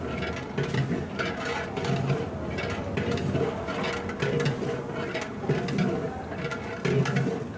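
Long metal ladle stirring curry in a large aluminium pot, clinking and scraping against the pot's sides in repeated irregular strokes, a few a second.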